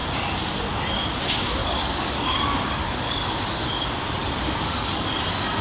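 Crickets chirping outdoors: short, high calls at two pitches repeat over and over, over a faint low background rumble.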